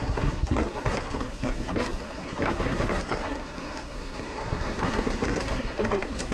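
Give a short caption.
Mountain bike ridden fast down a dirt trail: steady wind rumble on the microphone, with frequent rattles and clacks from the bike over rough ground.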